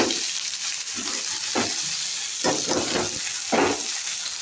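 Chopped onions and green chillies sizzling in hot oil in a metal kadhai, with about six stirring strokes through them; the loudest stroke comes right at the start and another near the end.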